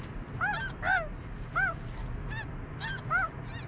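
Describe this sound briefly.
A flock of snow geese calling overhead, a steady stream of high, overlapping honks.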